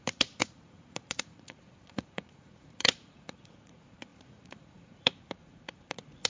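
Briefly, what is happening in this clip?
Live fire crackling.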